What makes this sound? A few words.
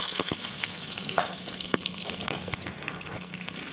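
frying onions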